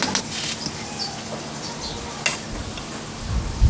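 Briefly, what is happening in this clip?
Steel bricklayer's trowel tapping clay bricks to bed them into mortar.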